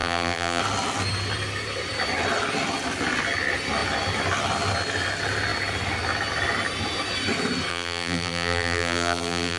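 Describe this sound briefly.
Electric hand mixer running steadily, its beaters creaming butter and sugar in a stainless steel bowl.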